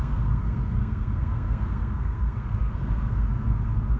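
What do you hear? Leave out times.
Steady low road and engine rumble inside the cabin of a Volkswagen Polo cruising on a motorway.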